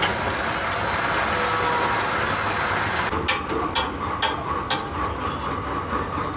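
Stick-welding arc crackling steadily as a hydraulic cylinder's eye end is welded back onto its barrel. A little over three seconds in, the arc stops and four sharp knocks on the steel follow, about half a second apart.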